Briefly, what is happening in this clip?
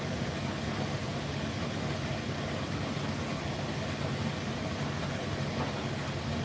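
An Indesit IDC8T3 8 kg condenser tumble dryer running mid-cycle: a steady, even hum from its motor as the drum turns.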